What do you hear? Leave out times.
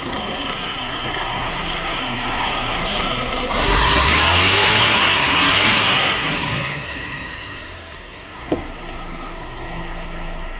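Heavy diesel truck engine, the DAF XF105's Paccar MX, running.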